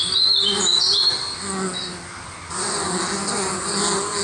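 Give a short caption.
Honeybees buzzing at the entrance slit of a wooden log hive, a steady hum as pollen-laden foragers fly in and out.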